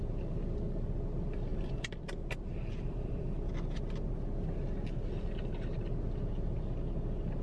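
Steady low rumble of a car running, heard from inside the cabin, with a faint steady hum and a few brief soft clicks about one and a half to two and a half seconds in.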